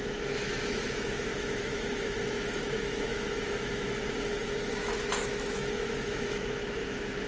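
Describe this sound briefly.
A steady hum with one held tone, at an even level throughout.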